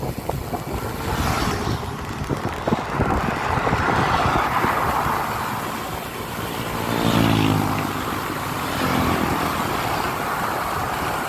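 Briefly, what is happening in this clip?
Motor vehicles passing on the road alongside a moving bicycle, over a steady rush of wind and road noise.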